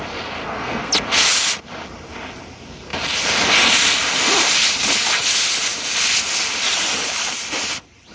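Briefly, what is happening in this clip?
Oxy-acetylene cutting torch hissing as its jet cuts through a rifle's steel receiver.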